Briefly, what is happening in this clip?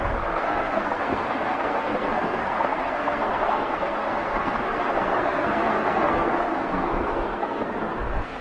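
Mountain stream running over small cascades between boulders.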